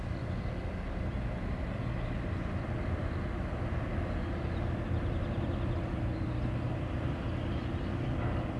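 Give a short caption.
Steady low outdoor rumble by the sea.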